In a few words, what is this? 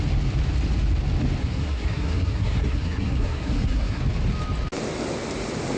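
thunderstorm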